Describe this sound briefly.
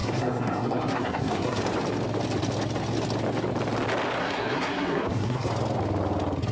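Golf cart driving along, its motor droning steadily under heavy wind noise on the phone's microphone.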